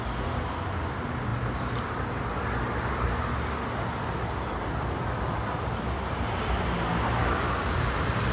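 Steady low background rumble with hiss, like outdoor ambience, swelling slightly in the last few seconds.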